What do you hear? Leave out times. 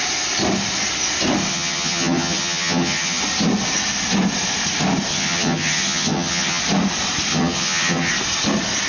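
GWR 'City' class 4-4-0 steam locomotive No. 3440 City of Truro starting a train, with a steady hiss of escaping steam throughout.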